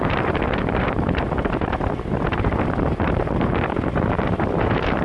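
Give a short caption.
Wind buffeting the camera's microphone on a moving motorcycle, over the engine and the tyres on a gravel road.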